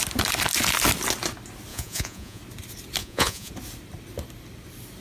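Foil wrapper of a football card pack crinkling and tearing as it is opened by hand, dense for the first second and a half. After that, only a few soft clicks and rustles as the cards are handled.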